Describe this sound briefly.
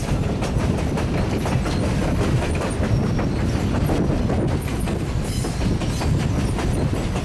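Passenger train coaches' steel wheels rolling over the rails: a steady rumble with a fast clickety-clack of wheels over rail joints.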